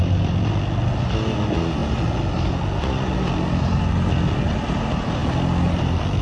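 Rock-crawling Jeep's engine running steadily at low speed as the rig climbs a boulder ledge, a low rumble that is a little louder right at the start.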